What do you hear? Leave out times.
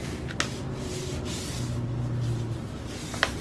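Large sheets of drawing paper being lifted, flipped and slid over one another.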